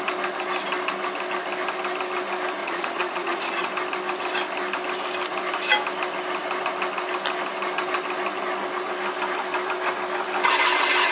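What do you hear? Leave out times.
Large step drill bit spinning in a machine spindle and cutting 7075 aluminum plate. A steady motor hum runs throughout.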